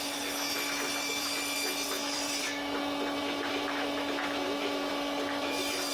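Table saw running steadily with a constant hum as 3/4-inch plywood is fed through the blade and ripped.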